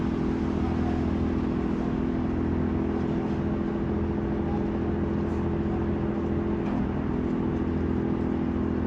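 A car ferry's engine running steadily: a loud, even hum with a low rumble beneath it, its pitch shifting slightly about six and a half seconds in.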